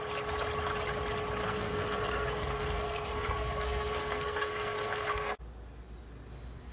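Water splashing and churning steadily as a circulation pump discharges through a PVC elbow into a plastic drum of water, with a steady whine alongside. Both cut off suddenly about five seconds in, leaving a faint low background.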